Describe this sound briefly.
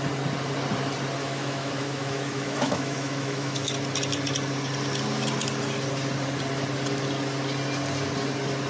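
A steady low mechanical hum, as from a fan or similar appliance.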